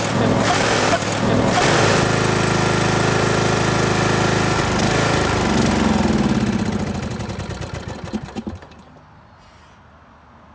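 Briggs & Stratton 14.5 hp OHV single-cylinder engine on a riding mower running steadily, then sputtering unevenly and dying out about eight or eight and a half seconds in. It stalls from fuel starvation, with the fuel cap's vent hole blocked.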